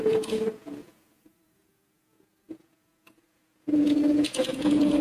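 Computer keyboard typing, stopping for about three seconds of near silence in the middle and starting again near the end.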